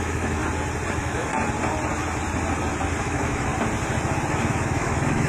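Road roller's diesel engine running steadily as the compactor drives over loose dirt, with one sharp knock about a second in. Near the end a second, higher engine note comes in.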